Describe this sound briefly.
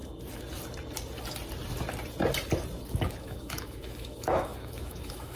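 Gloved hands squishing and massaging wet, marinade-soaked spare ribs in a plastic container.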